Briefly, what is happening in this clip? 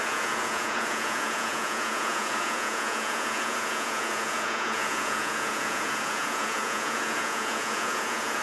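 Airless paint sprayer spraying a ceiling.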